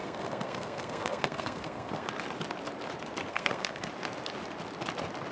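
Herd of yaks walking past on a stony trail, their hooves clattering irregularly on loose gravel and rocks, with a few sharper knocks about one and a half and three and a half seconds in.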